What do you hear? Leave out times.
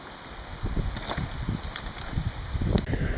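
KTM 380 EXC two-stroke dirt bike engine revving in uneven bursts, the throttle blipped on and off as the bike is worked up steep loose rock.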